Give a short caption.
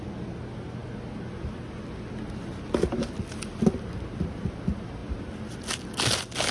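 A wooden beehive being opened.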